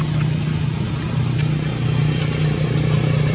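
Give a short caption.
A motor vehicle driving past.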